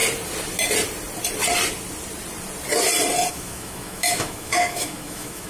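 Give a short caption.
A metal spoon stirring drumstick leaves and grated coconut in a pressure cooker pot, scraping and knocking against the metal sides in about seven separate strokes, some with a brief ring.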